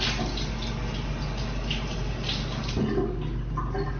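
Bathroom sink faucet running into the basin, with a few splashes as cupped hands throw water onto the face.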